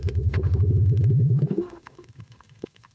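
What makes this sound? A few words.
underwater bubbles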